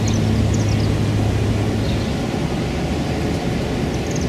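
Tugboat diesel engine running as the tug passes: a steady low drone that fades about two seconds in, leaving a low rumble. Small birds chirp in quick falling notes early on and again near the end.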